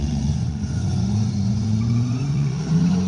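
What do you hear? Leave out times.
Engines of several battered compact cars racing around a track, revving up and easing off in turn.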